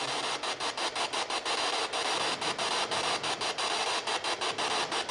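P-SB7 spirit box sweeping the radio band: loud static chopped about seven times a second as it steps rapidly from station to station.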